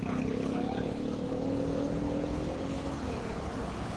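Diesel engine of a John Deere CP-series motor grader driving past, a steady drone whose pitch sinks slightly and fades about three seconds in.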